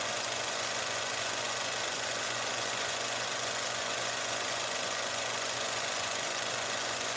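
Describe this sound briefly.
Steady mechanical running sound with an even clatter, like a film projector, at an unchanging level throughout.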